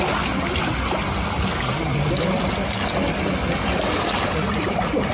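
Swimming-pool water lapping and trickling quietly as a swimmer wades with an inner tube, with faint voices in the background.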